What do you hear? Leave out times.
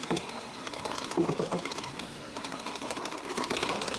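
Wire whisk beating beer batter in a stainless steel bowl: a rapid, even run of clicks as the wires strike the metal.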